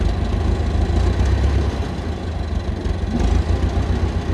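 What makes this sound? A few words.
backhoe loader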